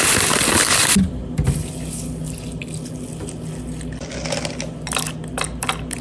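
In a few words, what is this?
window blinds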